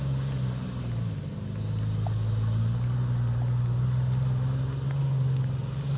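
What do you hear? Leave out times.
Toyota FJ Cruiser's 4.0-litre V6 engine pulling under load, its pitch rising and falling again and again as the throttle is worked.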